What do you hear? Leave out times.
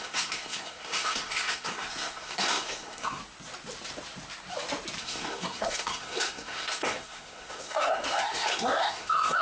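Six-week-old puppies whimpering and squeaking in short cries that bend up and down as they crowd in to nurse, with scattered sharp clicks between.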